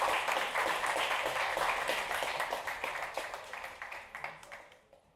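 Audience applauding at the end of a lecture, fading away over about five seconds.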